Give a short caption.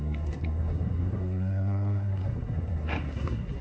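A car's engine and road rumble heard from inside the cabin.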